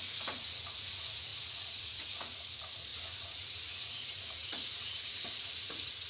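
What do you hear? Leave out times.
Boiled chickpeas and shredded cabbage frying in oil in a non-stick wok.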